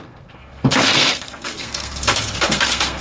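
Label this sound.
circular saw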